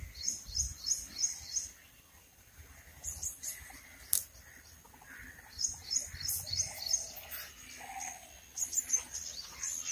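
A bird calling: runs of quick high chirps, about five a second, repeating several times. There are a few low rumbles near the start.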